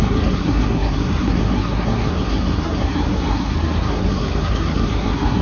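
A vehicle's engine idling, heard from inside the cabin as a steady low hum.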